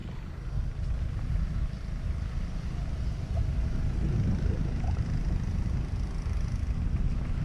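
Wind buffeting a camera microphone, mixed with a heavy rumble from riding fast over a rough dirt trail.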